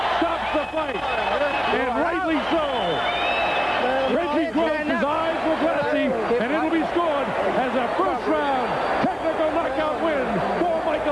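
Boxing-arena crowd noise with many overlapping voices shouting at once, a dense steady din right after the referee stops the fight on a knockout.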